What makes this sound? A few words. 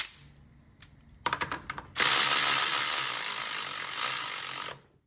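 power tool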